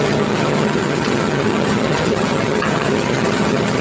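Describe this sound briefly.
A steady mechanical hum, even in pitch and level throughout.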